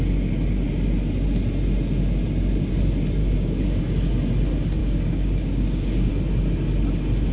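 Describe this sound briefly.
Metro train heard from inside the car, pulling out of a station and gathering speed.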